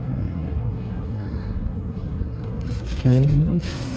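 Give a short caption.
Steady, low outdoor background noise with no clear source, the kind of rumble that wind on the microphone or the sea makes.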